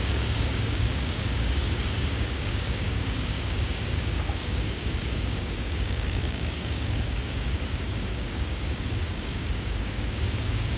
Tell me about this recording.
Une prairie où poussent librement les graminées sauvages, remplie de criquets et sauterelles, feuillages agités par le vent, dans les graves les bruits de la circulation dans la vallée.